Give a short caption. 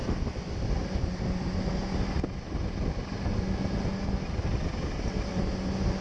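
Kawasaki sport motorcycle engine running under way, heard from the rider's position over heavy wind and road rush.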